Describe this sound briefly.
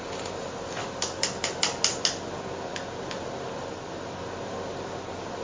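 A steady mechanical hum.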